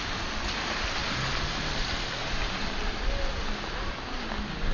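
Wet city street ambience: a steady hiss of rain and traffic on wet pavement over a low rumble.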